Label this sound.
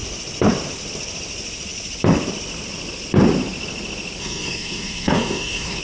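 fireworks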